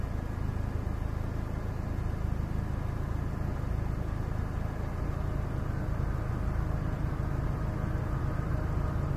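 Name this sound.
diesel locomotive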